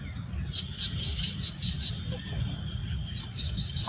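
Insects chirping in a steady high-pitched chorus, pulsing several times a second from about a second in, over a constant low rumble.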